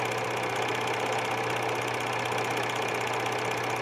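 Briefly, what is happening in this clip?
Super 8 film projector running steadily, an even mechanical hum from its motor and film-advance mechanism.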